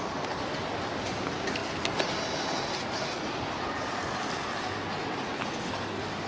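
Steady outdoor street ambience: an even wash of noise with a few light clicks and knocks around the middle.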